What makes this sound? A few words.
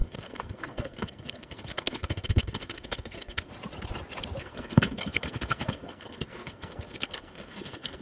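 digging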